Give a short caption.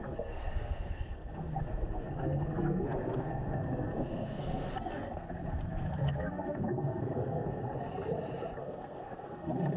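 Scuba regulator breathing heard underwater.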